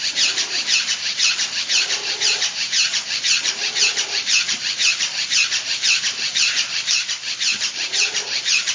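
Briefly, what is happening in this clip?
Battery-powered Moto Mister sprayer spraying water mist.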